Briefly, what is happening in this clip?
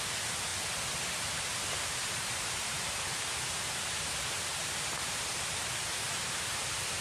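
Steady, even hiss of outdoor ambient noise, like distant rushing water or wind, with no clear events.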